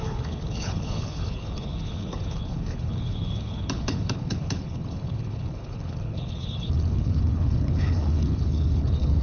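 Slotted metal spoon stirring chicken masala in a steel kadai, clinking against the pan a few quick times about four seconds in, over a steady low rumble that grows louder near the end.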